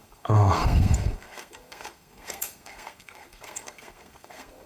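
Flexaret twin-lens reflex camera being handled while its film-advance knob is turned to wind on fresh roll film: scattered small clicks and ticks from the knob and the camera body. A louder, low handling thump comes about half a second in.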